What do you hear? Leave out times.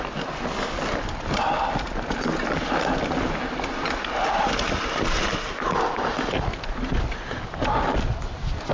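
Mountain bike ridden over a rough, stony trail: tyres rolling on rock and loose stones, the bike rattling and knocking over the bumps, with low rumble on the microphone.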